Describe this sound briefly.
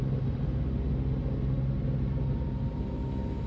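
Sailboat's engine running steadily under way, a constant low hum.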